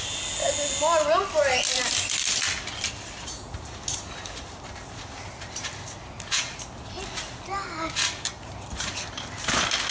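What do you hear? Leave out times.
Toy RC helicopter's small electric motor whining.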